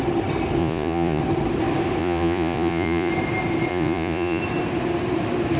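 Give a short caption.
81-725.1 "Baltiets" metro train slowing to a stop at the platform.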